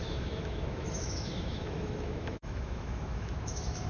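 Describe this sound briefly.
Woodland songbirds calling.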